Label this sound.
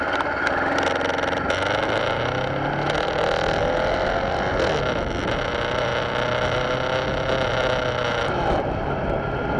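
motorcycle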